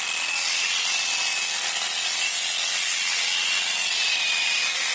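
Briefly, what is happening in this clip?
Electric sheep-shearing handpiece running steadily as it cuts through the fleece: a high whine that wavers slightly in pitch over a constant hiss.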